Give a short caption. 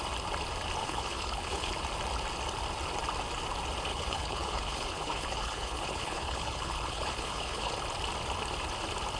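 Small woodland brook babbling steadily as it spills over a low step among fallen leaves.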